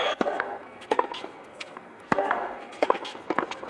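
Tennis ball being hit back and forth with rackets on a hard court in a rally, sharp pops roughly a second apart, with shoes squeaking on the court surface.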